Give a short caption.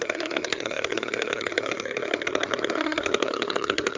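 Homelite 700G gear-drive chainsaw idling steadily, nothing being cut. Its single-cylinder two-stroke engine runs at an even speed throughout.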